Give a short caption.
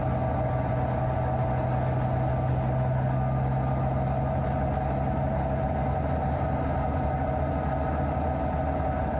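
Volvo B9TL double-decker bus's 9.4-litre Volvo D9B straight-six diesel running at a steady pitch.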